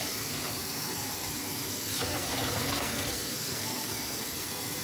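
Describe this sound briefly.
Kitchen faucet running in a steady stream into a stainless steel sink, splashing, as a plastic cup is filled under it.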